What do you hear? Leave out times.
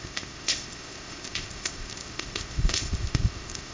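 Wood campfire crackling, with irregular sharp pops and snaps, a few of them loud.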